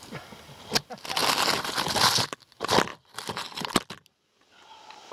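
Dry brush, leaves and dirt crunching and rustling against the camera, with sharp knocks of rough handling, as someone slips and falls on a steep dirt bank. Loudest in a long crunching rush about one and a half seconds in; the sound briefly cuts out past the middle.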